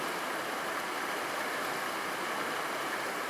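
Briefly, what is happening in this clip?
A stream rushing steadily, an even wash of water noise without pause.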